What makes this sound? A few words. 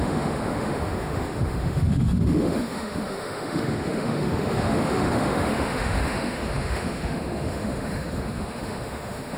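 ocean waves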